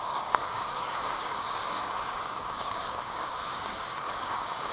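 Sodium chlorate and sugar mixture burning vigorously, a steady hiss of flame, with one sharp pop about half a second in.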